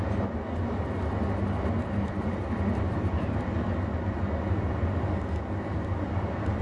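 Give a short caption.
Steady running noise of a moving electric passenger train heard from the driver's cab: a continuous low rumble with wheel and rail noise.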